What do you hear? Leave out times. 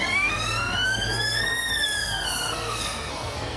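Emergency vehicle siren wailing.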